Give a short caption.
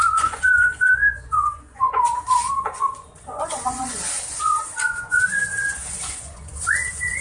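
A person whistling a slow, wavering tune in long held notes, with a few light clicks in between.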